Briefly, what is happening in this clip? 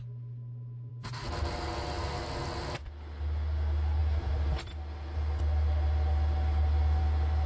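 Powered shop press running as its ram presses a wheel bearing into a steering knuckle. It runs in spells, with a steady hum and a thin whine through the long middle stretch.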